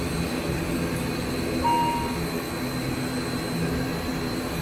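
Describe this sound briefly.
ATR 72-600's two turboprop engines running at ground idle, heard inside the cockpit as a steady drone.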